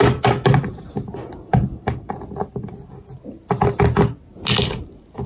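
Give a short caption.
Hard plastic Littlest Pet Shop toy figures moved by hand and set down on a wooden tabletop: irregular clicks and taps, with a few sharper knocks.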